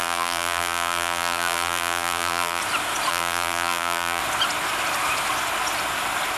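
Steady rush of flowing shallow river water, with a few faint, brief high chirps or ticks scattered through it.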